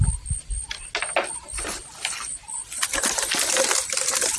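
Thin plastic bag crinkling and rustling as it is handled, with scattered sharp crackles and a dense burst of crinkling around the middle.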